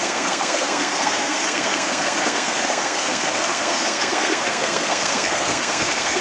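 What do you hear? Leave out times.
Steady rush of flowing stream water.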